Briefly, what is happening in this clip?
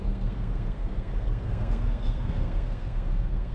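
Diesel trucks idling close by, a steady low engine rumble.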